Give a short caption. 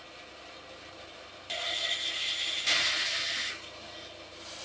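Bandsaw cutting through a block of wood in about five separate passes, a high steady whine with each cut and the saw running more quietly between them.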